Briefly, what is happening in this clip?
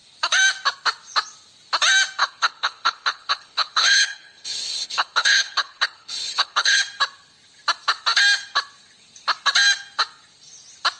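Hen cackling.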